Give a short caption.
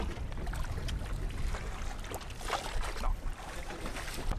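Wind buffeting the microphone aboard a small fishing boat at sea, a heavy uneven rumble with a hiss over it, broken by a few sharp knocks.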